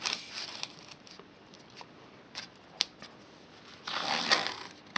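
Scattered light taps and rustles of a spirit level and cardboard being handled, then, about four seconds in, a pencil scratching a line along the level's edge on the cardboard for about a second.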